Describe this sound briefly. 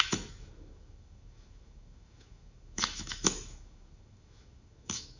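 Plastic lip gloss tubes being handled and uncapped, with the applicator wands drawn out.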